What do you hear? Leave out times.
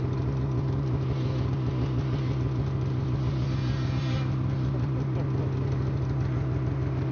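Snowmobile engine running steadily at low speed.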